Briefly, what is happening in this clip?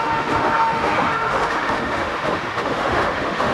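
Express passenger train coach running at speed on the rails, heard from the open doorway: a steady rush of wheel-on-track noise and passing air.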